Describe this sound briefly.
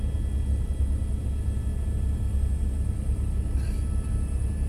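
Helicopter cabin noise in flight: a loud, steady low drone from the rotor and engine, with several steady high whining tones over it, heard from inside the cabin.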